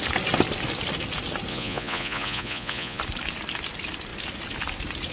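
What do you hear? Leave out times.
Chicken fingers deep-frying in hot oil in a large iron kadai: a steady, dense sizzle full of small crackling pops.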